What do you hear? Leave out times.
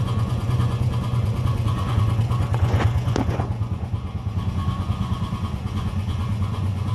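Honda TRX500 ATV's single-cylinder engine idling steadily in neutral.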